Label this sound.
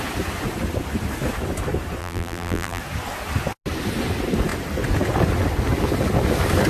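wind and water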